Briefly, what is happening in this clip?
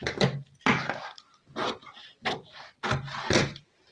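Newspaper being handled and folded flat on a wooden tabletop: a string of dry crackling rustles and knocks.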